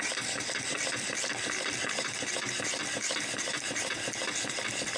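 Twin-cylinder, single-acting, rotary-valve model steam engine running steadily just after being got under way, making a rapid, even beat of exhaust and mechanism clicks.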